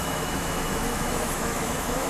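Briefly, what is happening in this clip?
New York City subway car running on elevated track into a station, a steady rumble of wheels on rail and traction motors heard from inside the front of the car, with a constant high-pitched whine throughout.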